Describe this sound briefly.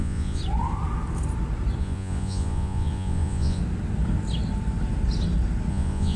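Steady low rumble of city street traffic.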